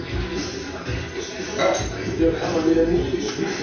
jahnstub'n, jahnstr. 37, 6020 innsbruck
Innsbruck, Austria, 27 December